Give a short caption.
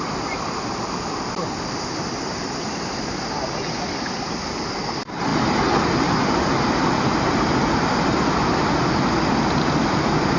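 Fast river rapids rushing over rocks.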